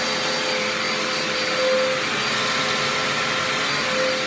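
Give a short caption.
Hoover Sprint Quick Vac upright vacuum cleaner running while pushed back and forth over carpet, its hum wavering with each stroke.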